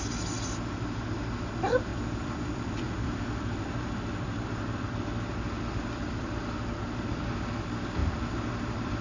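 A cat meows once, a short rising call about one and a half seconds in, over a steady low background hum.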